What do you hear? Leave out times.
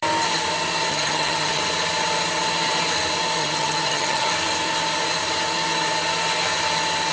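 775 DC hobby motor spindle running at 16 volts with a steady whine, a 2.5 mm cobalt drill cutting dry into cast iron under hand feed.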